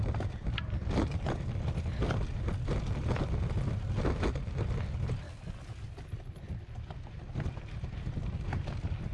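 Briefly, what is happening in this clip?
Mountain bike ridden along rough dirt singletrack, with wind buffeting the action camera's microphone as a steady low rumble and frequent clicks and rattles from the bike jolting over the ground.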